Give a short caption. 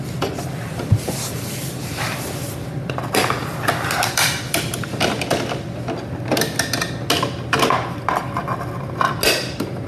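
Hard plastic clicks and clatter of a Bruder toy rear-loader garbage truck and its toy wheelie bins being handled, as a hand works the rear bin-lift.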